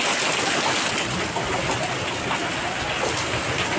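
Heavy pouring rain falling on leaves and surfaces: a steady hiss scattered with drop strikes, a couple of sharper close hits near the start and about a second in.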